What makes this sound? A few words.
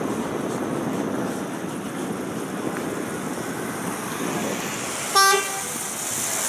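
vehicle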